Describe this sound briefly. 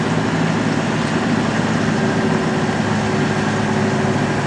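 DAF 95 heavy-haulage tractor unit's diesel engine running steadily while it manoeuvres a loaded low-loader trailer.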